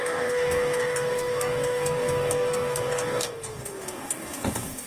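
Halogen oven's fan running with a steady hum. About three and a half seconds in it is switched off with a click, and the motor's whine falls in pitch as the fan spins down. A knock follows, and light regular ticks run underneath.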